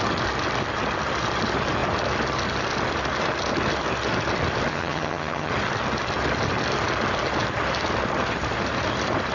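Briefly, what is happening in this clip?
Steady running noise of a small vehicle riding along a concrete lane: a low hum under an even rush of road and air noise.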